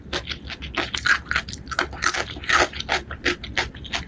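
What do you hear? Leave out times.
Close-miked wet eating sounds: chewing and lip-smacking on spicy chicken curry, with sticky squelches of curry-coated fingers pulling meat off a chicken drumstick.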